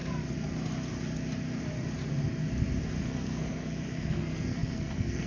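Steady low mechanical hum with a few fixed low tones, as from an idling engine or a ventilation unit, over faint outdoor background noise.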